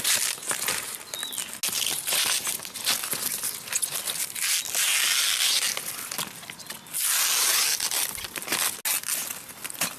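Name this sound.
bamboo shoot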